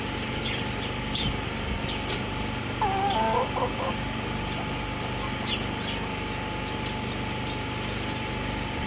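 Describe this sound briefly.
Rooster clucking while it forages.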